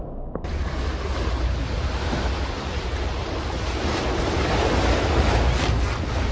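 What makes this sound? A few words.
sea wind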